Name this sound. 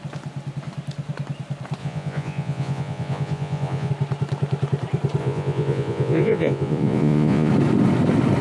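scooter engine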